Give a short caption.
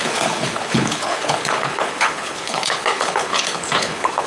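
A baby squirrel's claws scrabbling and tapping on a hard wood-look floor as it plays with a hand.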